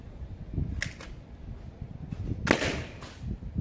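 Spring-powered toy BB rifle firing plastic pellets: a few short, sharp snaps, two close together about a second in and the loudest a little under three seconds in.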